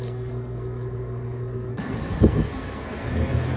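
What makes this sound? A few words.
ambient hum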